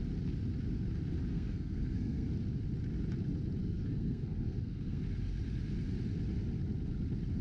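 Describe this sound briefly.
Engine of the vehicle carrying the camera, rumbling unevenly as it rolls slowly over gravel and grass.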